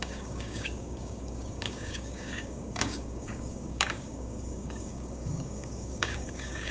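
A spoon stirring curd with sliced onions in a glass bowl: faint, soft mixing with a few light clicks of the spoon against the glass.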